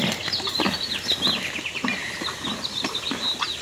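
Small birds chirping in quick runs of short, high notes that each drop in pitch. A single sharp click comes just at the start and is louder than the birdsong.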